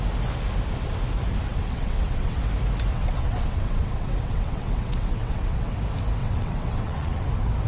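Steady low rumble, with a cricket's high, even-pitched trill starting and stopping in short spells several times.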